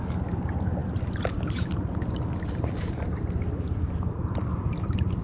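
Shallow water lapping and sloshing close by as an angler wades, over a steady low rumble of wind, with scattered small ticks and splashes.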